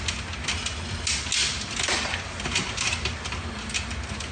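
Irregular light clicks and taps as stiff copper house wiring and its connectors are pushed and jammed into the wiring channel of an under-cabinet LED light fixture.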